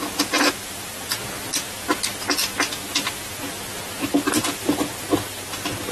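Screwdriver turning small screws into an aluminium track on a plywood board by hand: faint, irregular clicks and ticks of the tip working in the screw heads, bunched in a few quick runs.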